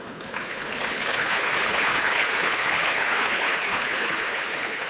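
Theatre audience applauding, swelling a little about half a second in.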